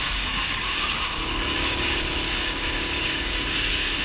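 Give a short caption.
Kart engine at racing speed, heard from on board with wind rumbling on the microphone.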